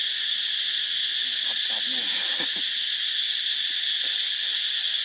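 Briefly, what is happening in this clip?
Steady, high-pitched insect drone, cicadas or crickets, filling the forest without a break.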